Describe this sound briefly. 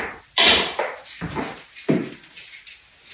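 Flower stems and leaves rustling as they are handled and pushed into a flower arrangement.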